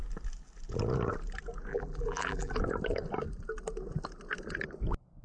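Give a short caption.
Underwater sound picked up through a GoPro housing: scattered crackling clicks.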